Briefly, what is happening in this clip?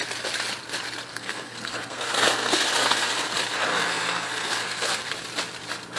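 Aluminium foil crinkling and crackling as it is folded and pressed by hand around a packet of stuffing. The crackle goes on almost without a break, with a few short pauses.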